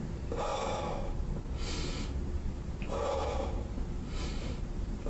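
A man breathing audibly in and out through the mouth, five soft breaths about a second apart: a demonstration of abdominal (diaphragmatic) breathing.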